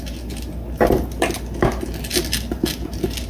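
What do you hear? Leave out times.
Hands handling and pressing adhesive stud strips onto a hard clutch purse shell.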